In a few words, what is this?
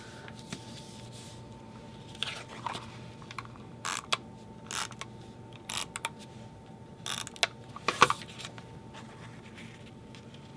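tape runner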